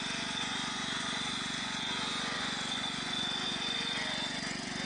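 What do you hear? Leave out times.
A rail grinding machine's abrasive wheel grinding down the head of a rail at a welded joint. It makes a steady motor drone with a high grinding whine over it.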